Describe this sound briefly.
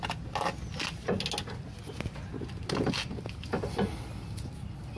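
Irregular metallic clicks and clinks of a socket on a wobble-end extension being fitted onto a brake caliper bracket bolt, with light handling and rustling between them.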